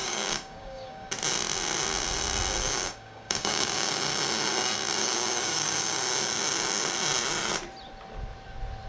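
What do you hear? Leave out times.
Welding steel suspension A-arms.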